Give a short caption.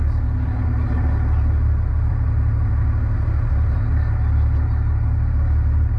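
Fishing boat's engine running with a steady low drone and a hum of several pitched overtones above it.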